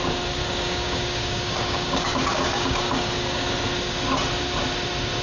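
A drawknife shaving wood from an axe handle clamped in a vise, tapering down the spots where the axe head's eye has compressed the wood. A quick run of short scraping cuts comes about two to three seconds in, with single light cuts before and after, over a steady background hum.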